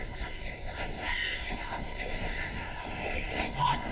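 Football players shouting and calling to each other across the pitch during play: short, high, scattered calls over a steady background hiss.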